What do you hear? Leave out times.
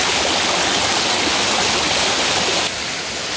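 Shallow rocky stream running over stones.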